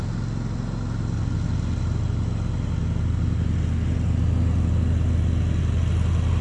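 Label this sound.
wind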